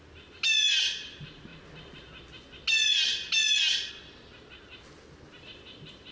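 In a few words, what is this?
blue jay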